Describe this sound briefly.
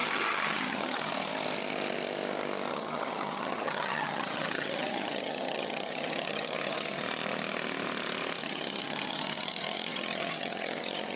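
Racing riding lawn mowers' small engines running hard at high revs, their pitch rising and falling again and again as several mowers pass.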